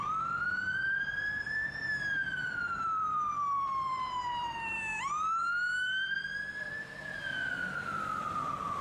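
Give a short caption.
Mercedes-Benz Atego fire engine's siren on wail.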